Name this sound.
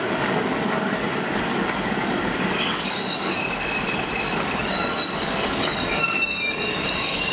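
subway train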